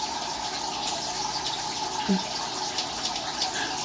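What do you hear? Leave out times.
Aquarium filter running in a turtle tank: a steady rush of moving water.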